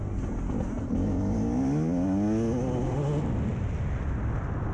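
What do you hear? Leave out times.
Motocross bike engine, heard on board, revving up and dropping back again and again as the rider accelerates and shifts gear along the track, with rushing wind on the microphone. The bike is running well.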